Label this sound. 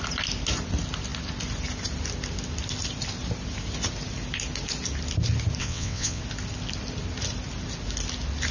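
slime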